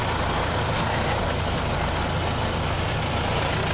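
Single-engine light aircraft's piston engine and propeller running steadily at low power on the ground, heard loud inside the cabin as a constant low hum.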